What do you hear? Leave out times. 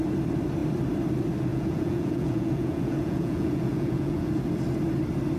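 Steady cabin drone of a jet airliner in flight, heard from inside the cabin: engine and airflow noise with a steady low hum.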